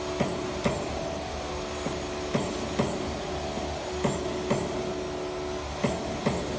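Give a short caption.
Irregular metal clicks and knocks as the steel parts of a handle hole punch die are fitted together and worked with a hex key, over a steady hum.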